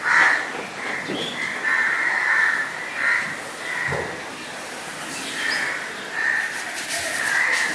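Birds calling outside in short, harsh, repeated calls about once a second. Faint clicks of fingers mixing rice on a steel plate sound in between.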